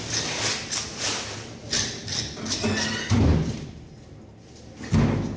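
Knife scraping the scales off a large fish on a steel counter, quick rasping strokes about three a second, then two heavy thuds about three and five seconds in.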